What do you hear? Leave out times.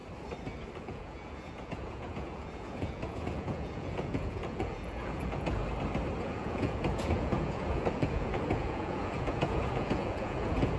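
Narrow-gauge passenger coaches rolling past on the rails, a steady rumble and wheel clatter that grows louder.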